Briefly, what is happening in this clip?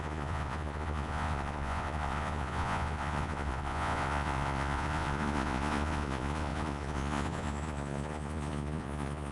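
Duramax diesel pickup under way, heard from the cab: steady engine and road noise throughout.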